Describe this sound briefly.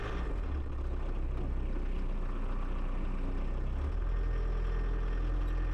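Mk1 VW Rabbit turbodiesel engine heard from inside the cabin while driving.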